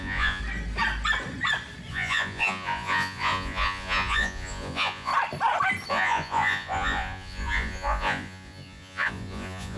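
Hunting dogs barking and yipping in quick succession, several sharp barks a second, with a short lull about eight and a half seconds in before a loud bark near the end.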